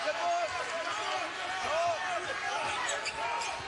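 Game sound from a basketball court: a ball being dribbled on the hardwood in repeated low thumps, with many short high squeaks from players' sneakers.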